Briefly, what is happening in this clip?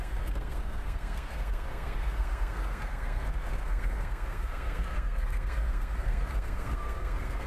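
Dump truck's diesel engine running steadily, a loud low rumble with road noise, heard from the cab.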